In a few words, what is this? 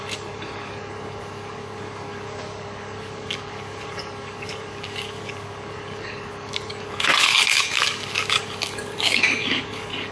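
cracker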